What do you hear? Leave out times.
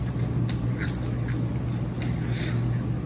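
A boy eating lemon-seasoned potato chips: crisp crunches as he bites and chews, coming at irregular intervals.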